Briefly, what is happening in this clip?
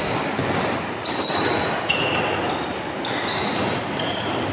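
Badminton rally: sharp racket strikes on the shuttlecock and high-pitched squeaks of players' shoes on the court floor, over background crowd noise.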